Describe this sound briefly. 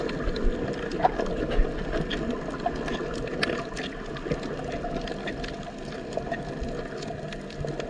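Muffled underwater water noise picked up by a submerged camera: a steady low rushing sound with scattered faint clicks.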